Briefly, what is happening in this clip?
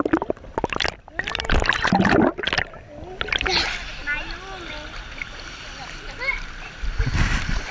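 Pool water splashing and churning close to the microphone as children swim and kick.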